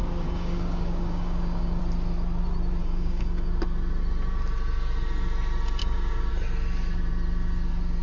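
A motor running steadily with a low hum. About three seconds in, a faint high whine joins it.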